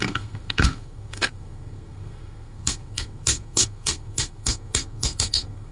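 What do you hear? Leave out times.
Plastic Lego Technic pieces clicking and snapping together as they are assembled by hand.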